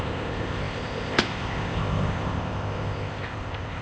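Engine of an enclosed car-transporter truck running steadily as it drives away, a low, even hum. One sharp click comes about one and a half seconds in.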